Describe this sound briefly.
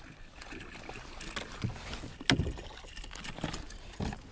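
A small hooked fish thrashing and splashing at the water's surface beside a kayak as it is reeled in and swung aboard on a spinnerbait.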